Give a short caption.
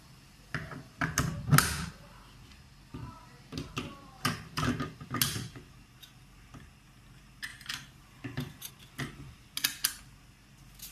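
Manual button-badge press being worked by hand: a string of separate clicks and clunks as badge parts are set into the die, the die base is swivelled and the lever is pulled down to press the badge.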